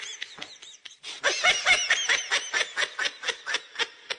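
A person laughing: high-pitched laughter in a long run of quick ha-ha pulses, about five a second, growing louder about one and a half seconds in.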